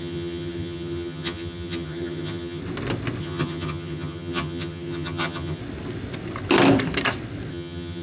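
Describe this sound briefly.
Small clicks and ticks of a screwdriver and plastic parts being handled while screws are driven back into a Coinco Mag bill validator's plastic housing.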